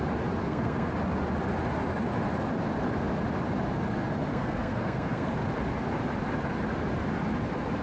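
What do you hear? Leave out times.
VL10 electric locomotive and its freight train approaching, a steady rumble with a faint whine.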